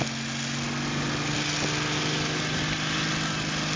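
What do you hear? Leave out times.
A steady rushing noise throughout.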